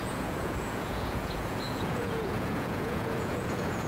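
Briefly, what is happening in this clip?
Forest birds over a steady faint hiss.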